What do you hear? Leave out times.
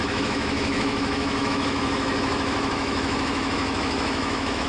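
Single-cylinder diesel engine of a generator set running steadily, with an even low pulse from its firing strokes.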